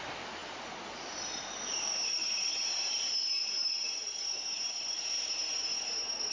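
Steel wheels of a departing Transport for Wales diesel multiple unit squealing on curved track. A steady, high-pitched multi-tone squeal sets in about two seconds in and holds over the rumble of the train.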